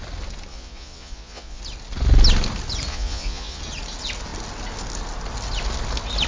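House sparrows chirping in short, high, falling chirps from about two and a half seconds in. A low thud comes just before them, about two seconds in, and is the loudest sound.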